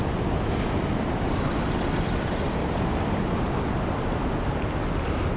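Fast-flowing river water rushing steadily: a constant, even roar with a few faint ticks.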